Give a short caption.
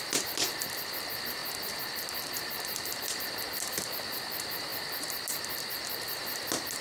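Wood fire crackling in a fireplace, with irregular sharp snaps and a few louder pops, over a steady high-pitched ringing tone.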